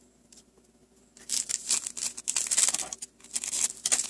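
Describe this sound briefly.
Crinkling and rustling of a small candy-powder packet being handled and shaken out.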